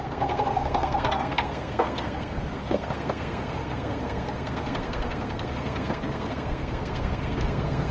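A fishing boat's engine running with a steady low chug. A few sharp knocks come about two and three seconds in, as wire-mesh traps and rope are handled on deck.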